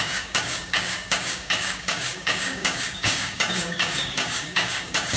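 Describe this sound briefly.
Automatic pancake (spring roll wrapper) making machine running.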